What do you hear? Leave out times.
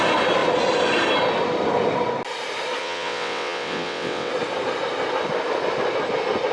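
Freight train of loaded tank cars rolling past at track speed, about 40 mph: a steady rumble and clatter of steel wheels on the rails.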